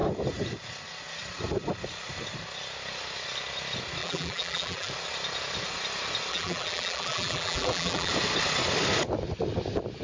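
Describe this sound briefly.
A fertilizer spreader's small engine running.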